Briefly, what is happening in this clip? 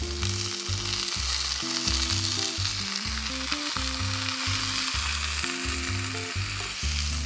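Chopped onion, celery and carrot sizzling and being stir-fried in hot oil and rendered beef fat in a non-stick frying pan. The sizzle rises as the vegetables hit the pan and holds steady while they are stirred.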